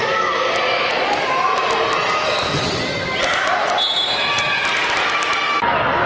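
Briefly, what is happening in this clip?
Live indoor volleyball match sound in a gym: sharp knocks of the ball being played, with players calling out and spectators' voices in the echoing hall.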